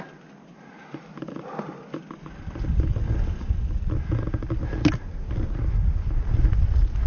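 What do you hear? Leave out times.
Mountain bike ridden along a rough dirt singletrack.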